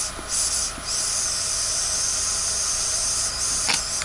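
Drawing on a cartridge vape pen: a few short hissing puffs, then one long hissing draw from about a second in, ending with a brief sharp sound just before the end.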